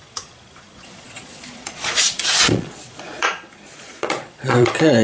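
Small metal parts and a steel ruler handled on a workbench: a single click, then scraping and rustling, a knock and a few light clicks as the ruler is laid across an aluminium ring to measure spacer pillars.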